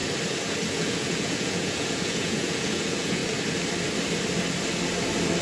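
Steady rushing of a small creek waterfall mixed with rain falling on the water.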